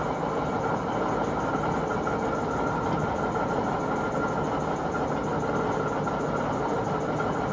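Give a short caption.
V/Line VLocity diesel multiple unit drawing into the platform and coming to a stand, its underfloor diesel engines running loudly as the cars pass.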